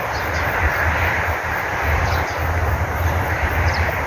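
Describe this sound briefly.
Wind buffeting the microphone, a fluctuating low rumble over a steady rushing noise.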